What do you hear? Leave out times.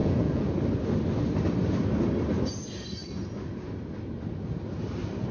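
Freight cars of a passing train rolling by close at hand: a steady rumble and clatter of steel wheels on rail.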